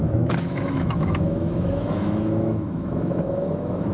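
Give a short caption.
Turbocharged 2.0-litre four-cylinder (K20C1) of a tuned 2021 Honda Accord 2.0T accelerating, heard inside the cabin.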